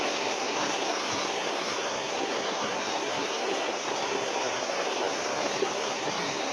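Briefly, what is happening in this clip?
Water of a small river running steadily, an even, unbroken rush with no breaks.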